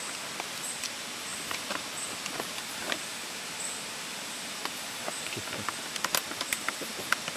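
The flameless heater of a Kembara self-heating meal pack fizzing and crackling as it reacts with water and gives off steam, over steady rushing noise. The pops come thicker after about six seconds.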